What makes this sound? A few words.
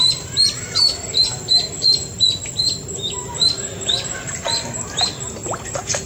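duckling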